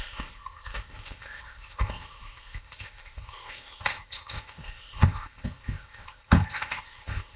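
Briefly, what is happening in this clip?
A gloved hand rubbing seasoning into raw mackerel steaks on a baking tray: wet, irregular handling sounds of soft slaps and knocks as the pieces are turned and pressed.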